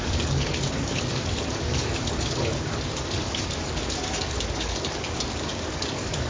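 Heavy rain falling steadily, with many sharp patters of close drops hitting hard surfaces. The sound cuts out for an instant near the end.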